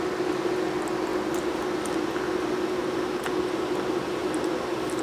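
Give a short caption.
A laser cutter running: a steady whirring fan noise with a constant low hum, and a few faint scattered ticks.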